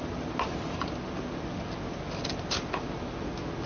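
A few faint, sharp clicks and light taps, about six in all, from handling an acrylic LED night lamp and its base, over quiet room tone.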